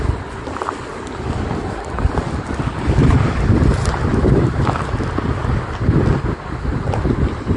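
Wind buffeting the microphone in uneven low gusts, with a few faint scattered clicks and rustles.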